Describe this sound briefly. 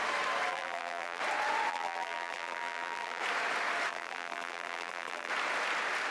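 A large crowd clapping steadily in a standing ovation.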